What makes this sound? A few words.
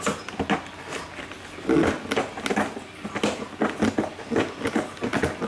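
rustling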